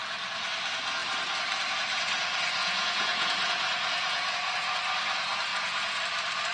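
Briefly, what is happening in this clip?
HO scale model freight train, hauled by a Bachmann Spectrum 2-6-0, rolling past on the layout's track.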